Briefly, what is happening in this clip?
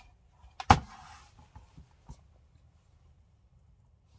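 Scattered clicks and knocks from a Wolverine MTW airsoft rifle and its lower receiver being handled and turned over.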